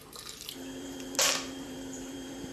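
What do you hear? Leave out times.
Protein shake being made in a glass countertop blender jug.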